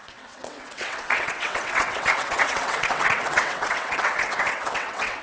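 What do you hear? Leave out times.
A congregation applauding.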